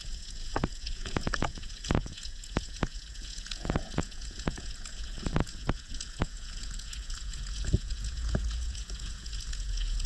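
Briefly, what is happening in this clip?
Underwater reef ambience: sparse sharp clicks and crackles, typical of snapping shrimp, over a steady hiss.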